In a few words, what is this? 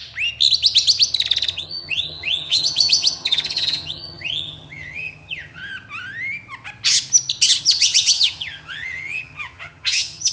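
shrike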